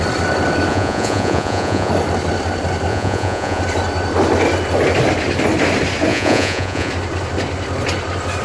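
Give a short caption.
Diesel locomotive rolling slowly through a yard: a steady low engine drone, wheels clacking over rail joints and points, and thin, high wheel-flange squeals that come and go on the curves.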